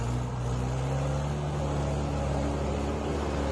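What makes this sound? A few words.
tractor engine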